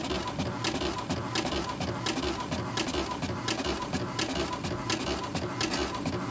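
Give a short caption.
Home printer printing a page: a continuous run of rapid mechanical clicks and whirring over a faint steady hum.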